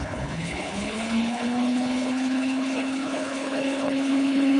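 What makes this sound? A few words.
mixer grinder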